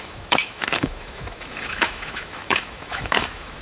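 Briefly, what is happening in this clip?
A hatchet chopping into a thin wooden pole.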